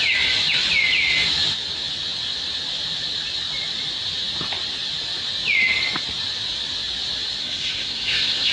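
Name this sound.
bird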